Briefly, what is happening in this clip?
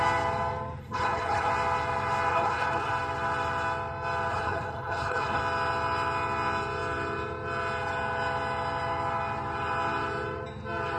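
Locomotive multi-chime air horn on CSX 9553 blowing a series of long blasts with brief breaks.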